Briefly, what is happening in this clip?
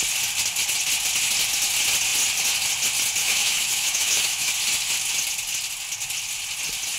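Heavy downpour of rain and hail, a dense loud hiss and rattle of stones and drops hitting the ground.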